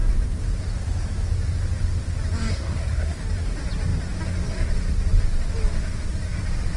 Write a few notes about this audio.
sitting with binaural mics on a hill top looking at the village, a little of moving around